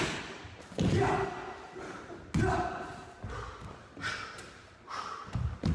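Sharp slaps and stamps from a barefoot martial artist performing a kenpo kata on a wooden floor, about eight in all, several coming close together near the end. Each has a short echo from the large hall.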